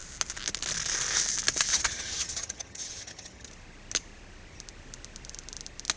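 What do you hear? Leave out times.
Moose at a salt lick in frozen snow.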